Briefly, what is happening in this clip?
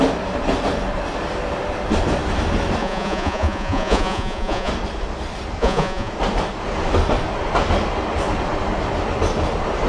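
Hankai Tramway Mo 351-series tram running along its track, heard from inside the car: the whine and growl of its nose-suspended (tsurikake) traction motors, with scattered clicks of the wheels over the rails.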